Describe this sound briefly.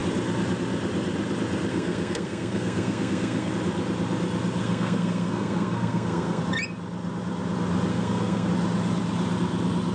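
1970 Dodge D100 pickup's 318 cubic-inch V8 idling steadily.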